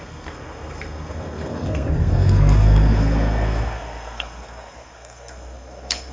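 Wet chewing and mouth smacks of people eating momos (steamed dumplings dipped in sauce). There is a low rumbling swell about one and a half to three and a half seconds in, and a few sharp clicks a little later.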